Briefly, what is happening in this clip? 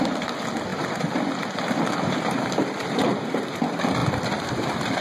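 Hail pelting down: a dense, steady clatter of hailstones striking the ground, with a few sharper single hits standing out.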